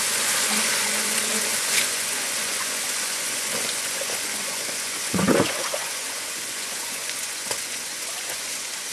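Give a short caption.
Water flowing and trickling, with occasional short knocks and splashes.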